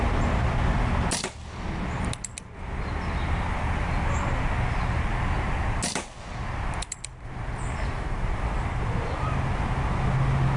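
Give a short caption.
Remington Model 1875 single-action CO2 air revolver firing wadcutter pellets.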